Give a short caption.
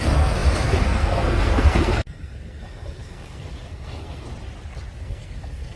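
Wind rumbling on the microphone over the rush of sea against rocks.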